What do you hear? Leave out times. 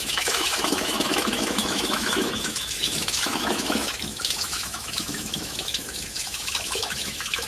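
Water pouring from a pipe into an inflatable paddling pool as it fills, splashing steadily where a child's hand is held in the stream.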